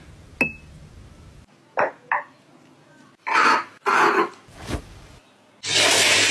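A quick series of close kitchen handling sounds: a few light clicks and clinks from a spoon and glass jar, then two short rasping strokes of a knife cutting through jackfruit rind, a low thump, and near the end a longer scraping rasp as a metal baking tray slides into an oven.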